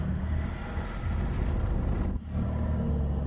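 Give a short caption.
Can-Am Defender side-by-side's engine running steadily under way at about 4,650 rpm, heard from the cab.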